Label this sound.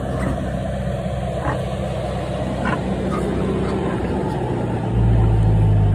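pig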